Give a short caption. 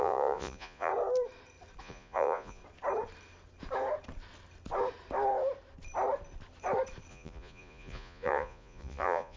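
Hunting dog barking in the hedgerow cover.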